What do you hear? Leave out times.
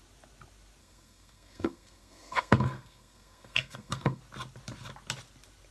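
A utensil stirring glue-based slime mixture in a plastic tub.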